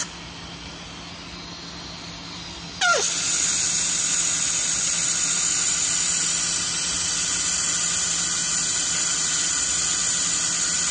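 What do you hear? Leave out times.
Compressed air hissing steadily through a cylinder leak tester screwed into a spark-plug hole of the Audi S4 B9 engine during a cylinder leak check.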